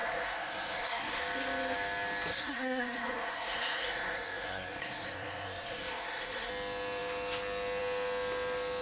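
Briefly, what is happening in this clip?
Corded electric hair clippers running with a steady buzz as they cut a man's hair.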